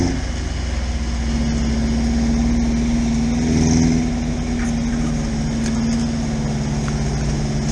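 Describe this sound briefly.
Chevrolet Niva's engine pulling at low speed through mud ruts.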